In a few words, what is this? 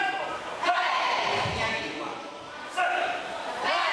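karate class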